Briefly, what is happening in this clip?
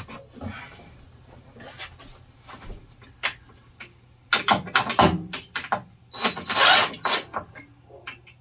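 Wooden boards and parts being handled: scattered knocks, clicks and rubbing scrapes.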